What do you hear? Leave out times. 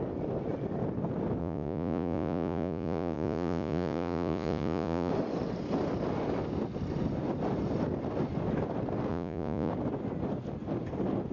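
Wind buffeting an outdoor camera microphone.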